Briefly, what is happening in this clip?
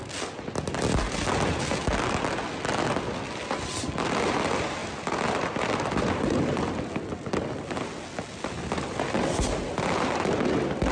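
Street fireworks going off all around: rockets and firecrackers in a dense, continuous run of irregular bangs and crackles.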